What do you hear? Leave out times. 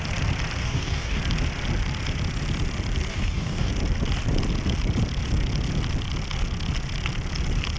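Wind buffeting and road rumble picked up by a small action camera mounted beside a bicycle's front wheel while riding: a loud, steady low rumble with frequent small knocks and rattles from the rough pavement.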